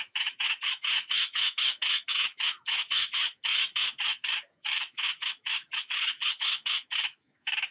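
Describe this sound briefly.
Recorded distress calls of the chao chảo, a bulbul.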